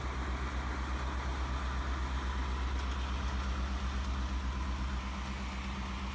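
2018 Ford F-150 pickup engine idling steadily, with an even low exhaust pulse.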